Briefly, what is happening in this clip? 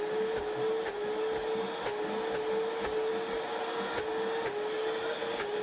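Vitamix Professional Series blender running up to high speed and crushing ice as the plunger pushes the ice down onto the blades.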